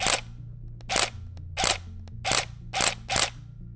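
Nikon DSLR body with its lens off, firing its shutter six times: each a quick mechanical clack of mirror and shutter, the last three coming faster. Each clack is one shutter actuation.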